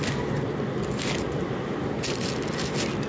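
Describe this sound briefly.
A few short crinkles and rustles of plastic sheeting and leaves as a sock is handled and its leaf prints peeled off, over a steady low background noise.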